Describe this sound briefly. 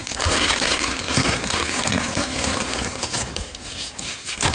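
Plastic packaging wrap crinkling and rustling as it is pulled out of a cardboard carton, with a few sharp knocks.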